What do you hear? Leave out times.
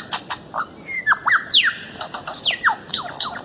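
Birds of paradise calling: runs of loud squawks and quick down-slurred notes with short pauses between them.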